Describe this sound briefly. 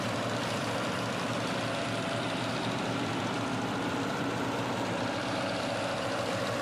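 International 1468's V8 diesel engine running steadily under load while pulling a plow.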